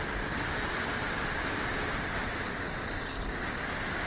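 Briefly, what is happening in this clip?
Derbi Senda two-stroke motorcycle with an 80cc kit riding along. Its engine hum is heard through heavy wind noise on the microphone, coming and going, with a few brief drops in level.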